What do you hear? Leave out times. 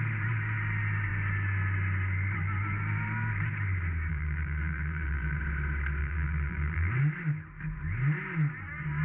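Open-wheel race car's engine at racing speed with road and wind rush underneath.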